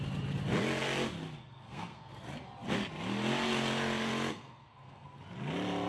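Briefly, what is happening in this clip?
Monster truck engine revving in short bursts.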